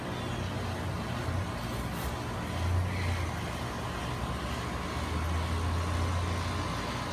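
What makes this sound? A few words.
traffic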